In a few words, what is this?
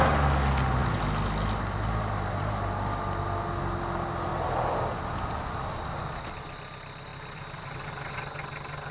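pickup truck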